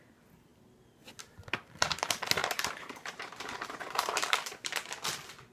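Plastic packaging of soft-plastic fishing baits crinkling as it is handled, starting about two seconds in and going on until near the end.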